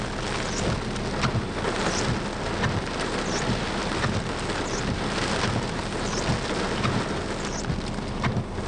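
Heavy rain from a summer thunderstorm downpour, falling steadily, with irregular low knocks of raindrops striking the recording phone.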